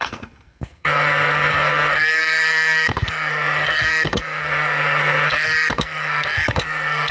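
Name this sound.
power tools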